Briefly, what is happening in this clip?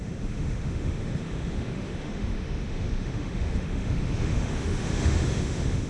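Small ocean waves washing onto a sandy beach, with wind buffeting the microphone in a steady low rumble.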